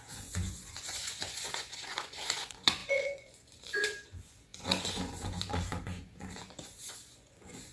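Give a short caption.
A sheet of 6-inch origami paper being folded and creased by hand, rustling and crinkling in short, irregular scrapes, with creases pressed down with a thumbnail.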